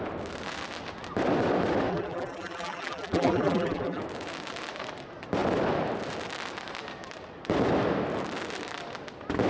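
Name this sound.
fireworks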